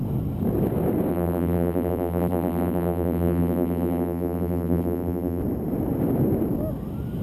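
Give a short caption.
Wind buffeting an action camera's microphone in tandem paraglider flight.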